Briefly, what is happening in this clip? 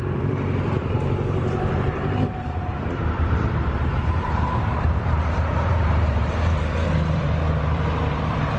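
A BMW coupe pulling away with its engine running and its tyres squealing.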